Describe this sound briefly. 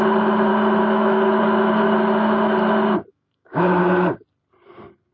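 Weddell seal calling.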